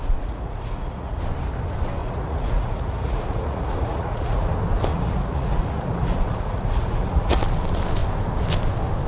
Gunbarrel, Boulder, CO, USA - Night Dog Walk
Walking the dog in the park at night.
30 January 2013